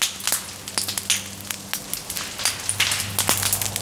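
Low-intensity fire burning through dry leaf litter and understory plants, crackling with irregular sharp pops and snaps, a few a second, coming thicker in the second half.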